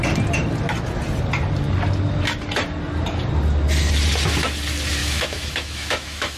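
Metal spatulas scraping and clanking against a large wok as stir-fried noodles with beef, bean sprouts and greens are tossed, over the steady sizzle of hot oil. Sharp clanks come every second or so, and a low steady hum joins about halfway.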